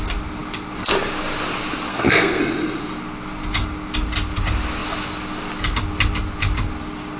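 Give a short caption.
Scattered faint clicks and taps of a computer mouse and keyboard.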